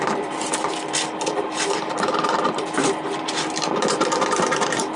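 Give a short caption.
Small screwdriver turning the mounting screws of an AMD Wraith Stealth CPU cooler down into the motherboard, giving light, irregular clicks and taps of metal and plastic.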